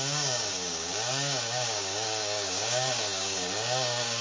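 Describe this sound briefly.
Two-stroke chainsaw cutting wood, its engine speed rising and falling again and again as the chain bites and bogs.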